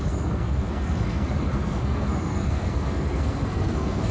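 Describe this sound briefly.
City bus running in traffic.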